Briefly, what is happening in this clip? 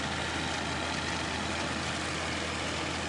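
Old farm tractor's engine running steadily as it tows a mower across a field.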